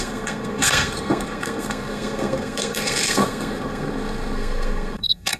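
Handling noise from a plastic ARP9 gel ball blaster: scattered clicks and knocks as its stock is unfolded, the loudest knock about half a second in, then a quick cluster of sharp clicks near the end.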